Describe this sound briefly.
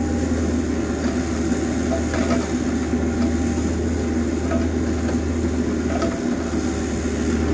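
Excavator's diesel engine running steadily while it digs, with a few knocks and clanks.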